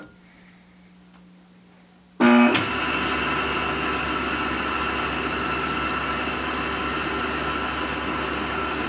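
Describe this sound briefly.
Milling machine spindle running steadily under power as it drives a tap into a 5/16-24 hole in a metal ring.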